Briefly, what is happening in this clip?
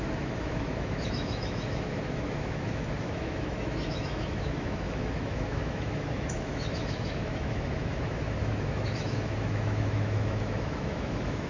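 Steady outdoor background rush beside a creek.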